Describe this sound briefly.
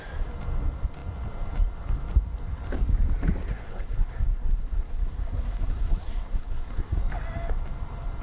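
Low, irregular rumble of wind buffeting the camera's microphone on an open boat, rising and falling in gusts, with a few faint short chirps now and then.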